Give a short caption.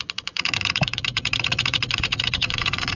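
Clicker on a conventional fishing reel ratcheting rapidly as line is pulled off the spool, the click rate speeding up and slowing down. A low steady hum runs underneath.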